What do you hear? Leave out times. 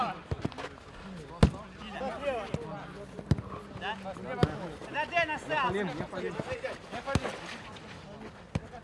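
A football being kicked: several separate sharp thuds of boot on ball.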